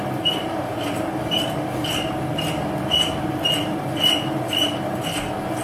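Metal lathe running slowly under heavy load as a scissor knurl's wheels roll a pattern into hard machine-grade steel on power feed: a steady hum with a short squeak repeating about twice a second.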